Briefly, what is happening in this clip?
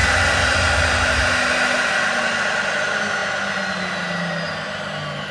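A CNC router's 3 kW spindle whines up to speed and routes a carving into a wooden board at a steady high pitch.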